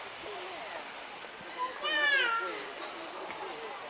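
A loud, high cry lasting under a second and falling in pitch, about halfway through, over the background murmur of passing shoppers.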